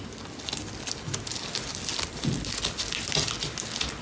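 Fingers pressing and spreading sticky sushi rice over a sheet of nori on a bamboo rolling mat: soft, irregular little clicks and rustles, sparse at first and more frequent from about halfway.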